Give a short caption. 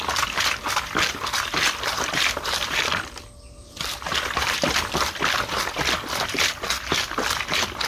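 Rice-washing water sloshing inside a plastic bottle as it is shaken hard and fast to dissolve the sugar settled at the bottom, a stage in mixing a rice-water microbial fertilizer.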